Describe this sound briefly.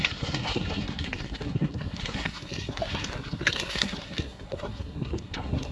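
Wind buffeting the microphone over shallow water sloshing and splashing around a wading angler, with scattered small clicks and splashes as a hooked stingray is handled at the surface.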